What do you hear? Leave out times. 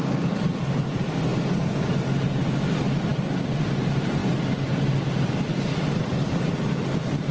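Helicopter engine and rotor running steadily in cruising flight, heard from inside the cabin as a loud, even drone.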